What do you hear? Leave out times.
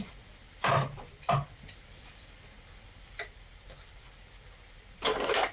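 Small metal hand tool clicking against the latch needles of a domestic flat-bed knitting machine as stitches are moved by hand for the decreases.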